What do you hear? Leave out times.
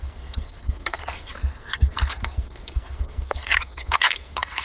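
A steel spoon scraping and tapping against a steel bowl while scooping out thick ginger-garlic paste, in irregular short scrapes and knocks.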